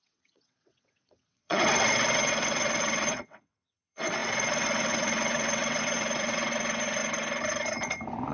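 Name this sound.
outboard motor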